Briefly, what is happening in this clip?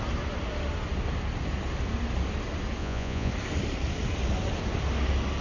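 Wind buffeting the microphone: a steady low rumble over a hiss of background noise.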